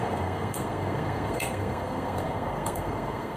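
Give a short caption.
Metal spoon clinking against a glass bowl while eating: a few light, sharp clinks.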